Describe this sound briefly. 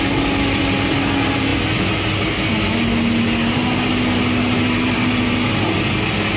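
Steady mechanical hum and hiss.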